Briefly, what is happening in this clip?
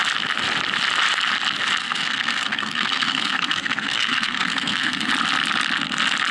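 Motorcycle at highway speed in a heavy rainstorm: steady rush of wind and rain on the camera, with the engine running underneath.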